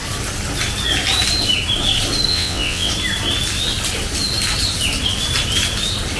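A songbird calling in a quick string of short whistled notes, bending up and down in pitch, from about half a second in until near the end. Under it, a steady hiss of monsoon rain falling on the foliage.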